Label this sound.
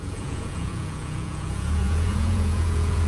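backhoe engine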